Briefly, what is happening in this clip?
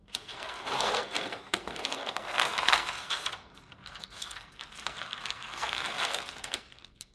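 A wooden rolling pin is pushed back and forth over butter cookie dough between sheets of parchment paper. The paper crinkles and rustles in repeated strokes.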